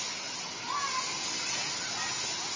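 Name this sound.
hiss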